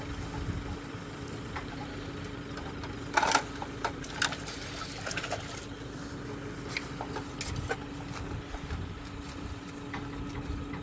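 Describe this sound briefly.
Vehicle engine idling steadily with a constant hum, and a few light knocks and clicks.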